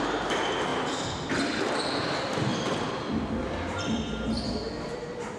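Squash ball rallying: several sharp smacks as the ball is struck by rackets and hits the walls and floor, with short high squeaks of court shoes on the floor between them.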